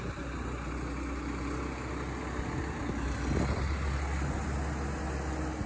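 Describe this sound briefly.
A Merlo Roto 50.30S Plus telehandler's diesel engine runs steadily while its hydraulic outriggers extend and lift the machine off its wheels.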